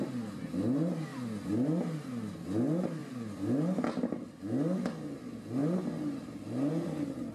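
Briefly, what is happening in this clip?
Audi R8 V10 safety car's engine being revved again and again.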